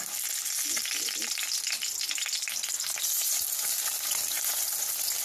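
An egg frying in hot oil in an aluminium wok, sizzling with dense crackling and spitting, while a spatula works in the pan. The sizzle cuts off suddenly near the end.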